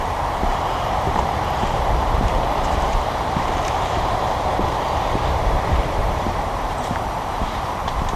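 A hiker's footsteps on wooden boardwalk planks and a leaf-littered trail: irregular knocks and scuffs over a steady rushing background.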